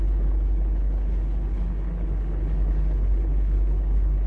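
Steady low rumble inside a semi-truck cab from the truck's idling engine.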